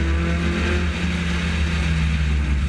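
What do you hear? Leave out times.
Four-cylinder engine of a front-wheel-drive Honda F4 race car heard from on board under racing load, its pitch climbing on each straight and dropping back into each turn, over and over as it laps the oval.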